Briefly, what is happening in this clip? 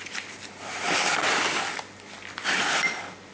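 Knife slicing through a block of homemade lard soap on a cutting board: three drawn-out scraping strokes, with a few sharp knocks of the blade or block on the board.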